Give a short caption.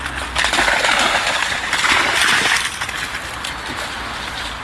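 American Staffordshire terrier wading and splashing in shallow muddy creek water.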